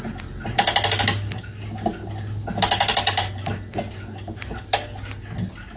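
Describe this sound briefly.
The mainspring of a Howard Miller Arlington Hills triple-chime clock is being wound with a crank key.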